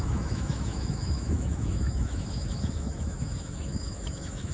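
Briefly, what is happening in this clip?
Insects chirping in short, high, repeated chirps over a steady low rumble.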